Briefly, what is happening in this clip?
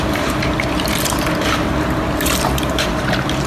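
A hand stirring shampoo into water in a plastic mug, with soft irregular sloshing and splashing as the shampoo foams up. A faint steady hum sits underneath.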